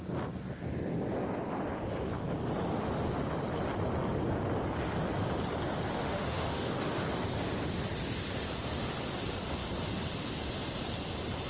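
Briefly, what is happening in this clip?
Wind rushing over the microphone and water rushing along the hull of a moving pontoon boat, as a steady loud noise with a high hiss on top.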